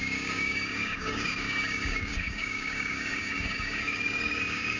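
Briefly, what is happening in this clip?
Racing ride-on lawn mower engine running hard at high revs with a steady high whine.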